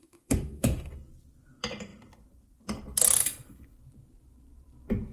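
Ratchet and torque wrench clicking as cylinder head bolts are tightened to a set torque: about seven sharp separate clicks, with a short rasping ratchet burst a little past three seconds in. Each wrench click signals a bolt reaching the set torque.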